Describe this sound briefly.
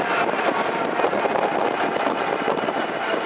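People's voices calling out during a harness race.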